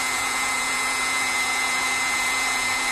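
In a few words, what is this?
heat gun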